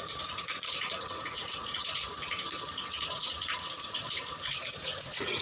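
Water running from a wall tap and splashing into a shallow concrete basin that is being filled, a steady pour with a fine, crackling splash.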